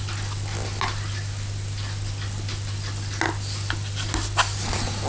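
Hands handling a smartphone in a rugged aluminium-and-rubber waterproof case: a few faint clicks and taps, one about a second in and more in the second half, over a steady low hum.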